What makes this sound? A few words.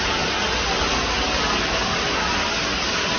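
noise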